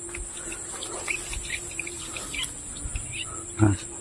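Birds chirping in short, scattered calls over a faint steady background hum. A brief voice sound comes just before the end.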